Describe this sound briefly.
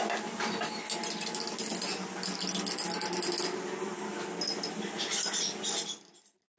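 Clinks and knocks of metal lacquer tins and a glass measuring cup as lacquer is poured and mixed.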